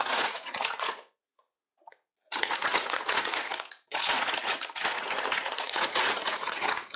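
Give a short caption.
Crinkling of a metallised anti-static plastic bag as a graphics card is worked out of it by hand, in four long stretches broken by short silent gaps.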